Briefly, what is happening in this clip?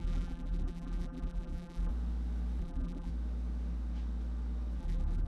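Steady low hum of a room air conditioner running.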